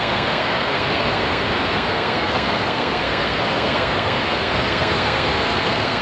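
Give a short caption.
Caspian Sea surf, a steady unbroken wash of waves with no single breaker standing out.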